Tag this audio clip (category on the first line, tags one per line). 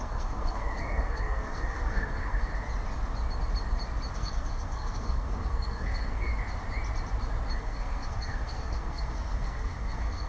Soundscapes > Nature
raspberry-pi
field-recording
meadow
nature
soundscape
natural-soundscape
phenological-recording
alice-holt-forest